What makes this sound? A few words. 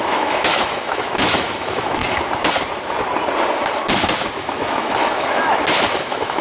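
fireworks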